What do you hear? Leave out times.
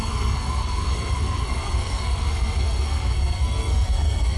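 Kyma Spectral Suite cross-spectral processing of a street-traffic field recording, played live: a dense, blurred wash of traffic noise over a heavy low rumble, with faint steady high tones.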